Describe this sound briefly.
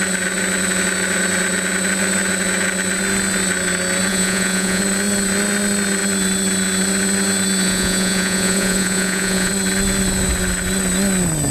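TBS Discovery quadcopter's DJI brushless motors and Graupner props humming at a steady pitch in flight, heard from the camera on the frame.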